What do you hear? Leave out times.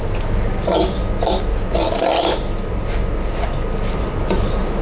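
A metal spoon scraping and clinking against a stainless steel bowl as rice flour, grated coconut and moong dal are stirred with hot water into a crumbly dough. The scrapes come in short clusters.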